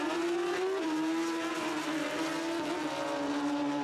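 Two Real Street drag-racing sport bikes under full throttle, running away down the drag strip, the engine note dropping at gear changes about half a second in and again about two and a half seconds in.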